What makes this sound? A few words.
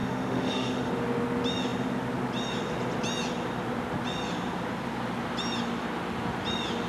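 freight train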